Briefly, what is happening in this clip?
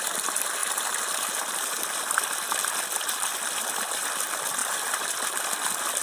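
Water gushing steadily from the open end of a black plastic irrigation pipe and splashing into a flooded planting pit.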